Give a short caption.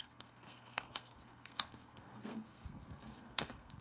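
White cardstock being folded along its score lines and burnished flat: paper rustling and rubbing, with scattered sharp taps and clicks as each piece is creased and set down.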